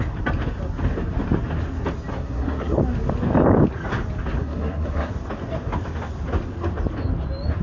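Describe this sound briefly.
Cripple Creek narrow-gauge steam train under way, heard from a passenger car.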